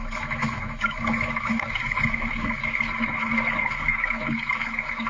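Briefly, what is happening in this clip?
Water rushing and slapping along a Solo sailing dinghy's hull, with wind on the microphone.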